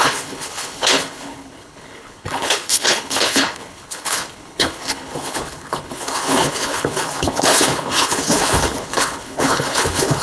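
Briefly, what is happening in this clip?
Rummaging through a cardboard box of packaging.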